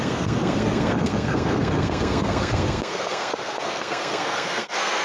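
Strong sea wind buffeting the microphone over the rush of surf breaking on the beach. About three seconds in the low rumble of the wind cuts out suddenly, leaving the hiss of the surf.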